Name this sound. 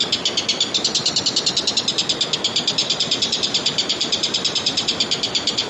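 animal chorus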